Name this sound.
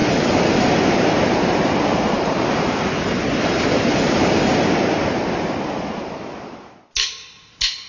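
water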